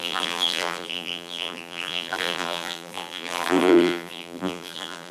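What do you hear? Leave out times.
Ducklings peeping in many short, high calls while they paddle and splash in shallow water in a plastic kiddie pool.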